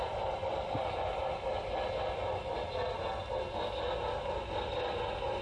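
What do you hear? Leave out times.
Model train rolling along the track, heard from a camera car riding on it: a steady, even running noise of wheels on the rails.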